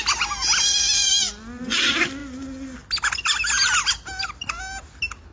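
Group of otters squeaking and chirping in a rapid string of short, high, pitch-bending calls, the begging calls otters make when they expect food. About two seconds in there is a lower, longer drawn-out sound among the chirps.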